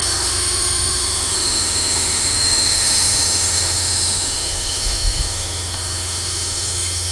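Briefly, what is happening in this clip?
Radio-controlled Tiger Moth biplane's motor and propeller whining steadily in flight.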